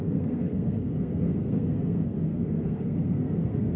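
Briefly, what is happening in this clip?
Inside an Airbus jet airliner's passenger cabin during the climb after takeoff: the engines and rushing air make a loud, steady low drone.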